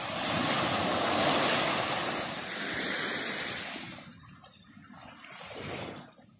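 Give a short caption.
Small waves from a calm sea washing onto a sandy shore, the wash swelling and fading.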